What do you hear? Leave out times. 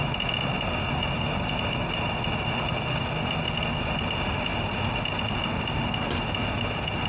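Steady high-pitched insect chorus, like crickets trilling without pause, over a low background hiss.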